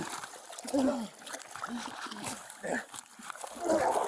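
River water splashing and sloshing around people in the water, with short, strained human vocal sounds (gasps and grunts of effort) breaking in every half second or so.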